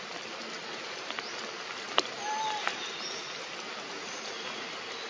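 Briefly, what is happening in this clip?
Steady rain falling on forest foliage, an even hiss with occasional sharp taps of heavier drops.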